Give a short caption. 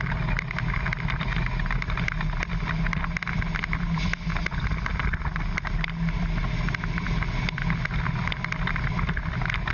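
Flat-nose school bus's engine running steadily under load as the bus is driven on the race track, heard from inside the cabin as a constant loud, dense mechanical drone with no let-up.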